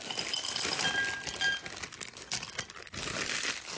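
Dark chocolate buttons pouring from a plastic bag into a glass bowl: a busy patter of clinks against the glass, some with a short ring, and the bag crinkling.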